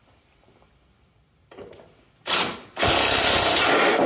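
Cordless impact driver running its bit down into a wooden block: a short burst about two and a half seconds in, then a steady run of about a second and a half that stops just before the end.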